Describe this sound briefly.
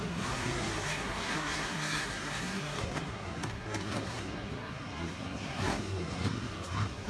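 Monster truck's supercharged V8 engine revving hard in an arena.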